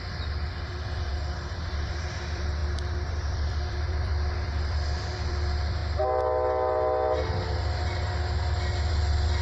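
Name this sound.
diesel locomotive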